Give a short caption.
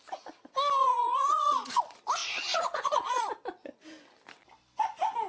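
A baby laughing hard in long bouts of belly laughter, with short pauses for breath between them.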